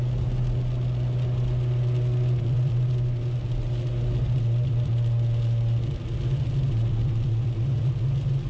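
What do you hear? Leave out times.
1997 Chevrolet Corsa Wind's four-cylinder engine droning steadily at highway cruise, heard inside the cabin over wet-road and rain noise.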